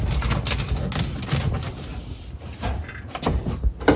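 Irregular light clicks, taps and crinkles of hands working HVAC foil tape and sheet metal at the joint between the ductwork and the air handler cabinet, with a louder knock near the end.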